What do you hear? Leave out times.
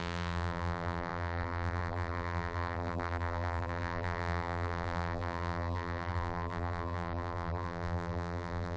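Steady low rumble of idling semi-truck diesel engines, unchanging throughout.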